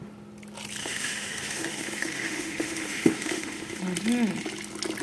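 Dark red liquid poured steadily from a pot onto dry rice grains in a bowl. The pour starts about a second in and goes on as the bowl fills, with a single light click partway through.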